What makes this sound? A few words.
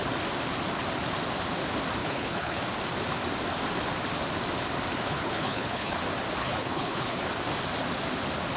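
owl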